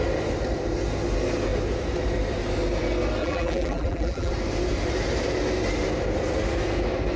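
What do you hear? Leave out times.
Electric RC drift car's brushless motor whining up and down in pitch as it is throttled through drifts, with tyre noise on concrete.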